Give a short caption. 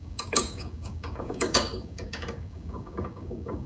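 Hand tools clicking and clinking on a car's sway bar end link as its nut is wrenched on while an Allen key holds the stud from spinning. Light irregular ticking with a few sharper metal clinks.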